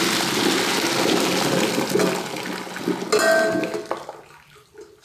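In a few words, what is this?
water pouring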